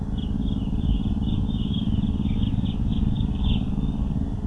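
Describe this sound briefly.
Forest ambience: a high, rapidly pulsing chirping chorus that comes and goes, over a steady low rumble.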